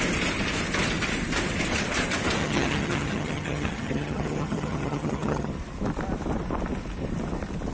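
A vehicle travelling on a road: a steady rush of road and running noise with frequent small rattles and knocks. It dips a little about five and a half seconds in.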